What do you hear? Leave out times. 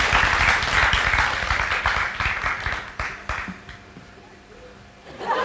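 Studio audience laughing and applauding.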